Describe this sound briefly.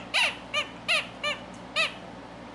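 Sophie la Girafe natural-rubber teether squeaking as a baby chomps and bites on it.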